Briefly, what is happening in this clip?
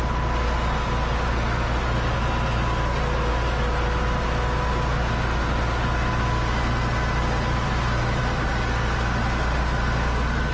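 Universal U650 tractor's four-cylinder diesel engine running steadily under load inside the cab while harvesting corn with a tractor-drawn Zmaj Zemun 223 corn picker. It is a constant deep engine drone with a steady whine on top.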